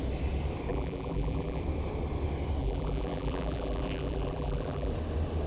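Steady low rumble of wind buffeting an action camera's microphone.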